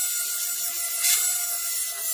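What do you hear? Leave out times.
Angle grinder with a disc running against a steel ax head: a steady high motor whine that sags a little under load, over the hiss of the disc on the metal.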